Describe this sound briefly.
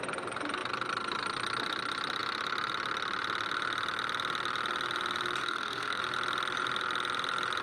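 Small hot-air Stirling engine running, its flywheel spinning and turning a generator through a pulley: a steady mechanical whir with a light rattle.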